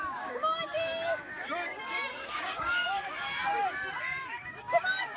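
Many overlapping voices of sideline spectators and young children, calling out and chattering with no single clear speaker, some shouts high-pitched.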